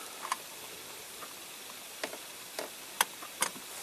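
A few faint, light clicks of small metal parts, a diecast toy lorry's baseplate pressed and fitted into its body, scattered irregularly over a quiet background.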